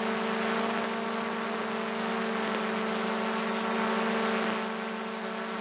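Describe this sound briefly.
DJI Mavic 2 Pro quadcopter's four propellers and motors humming steadily at close range, with a hiss of rushing air.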